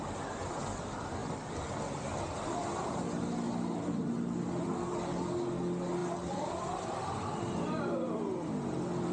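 Slot cars running on a multi-lane raceway track. Their small electric motors whine over a steady mechanical rattle, and one whine rises and then falls in pitch about two-thirds of the way in as a car speeds up and then brakes.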